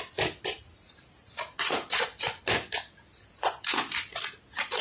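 A tarot deck being shuffled by hand, giving a faint run of short, irregular card clicks and snaps about two or three a second.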